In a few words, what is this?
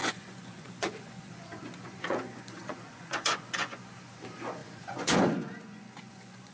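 car hood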